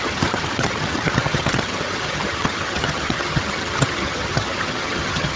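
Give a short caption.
Steady rain falling on forest foliage and rock.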